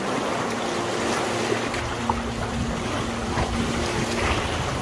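Steady rush of river rapids heard from a canoe running them.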